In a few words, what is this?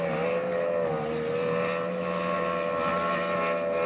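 outboard motor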